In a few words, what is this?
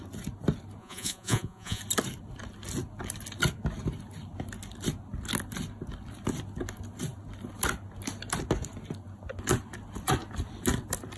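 slime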